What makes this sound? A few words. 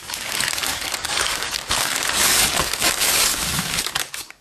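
packaging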